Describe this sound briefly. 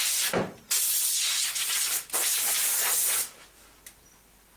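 Compressed air hissing from a hand-held air-line nozzle in two long blasts.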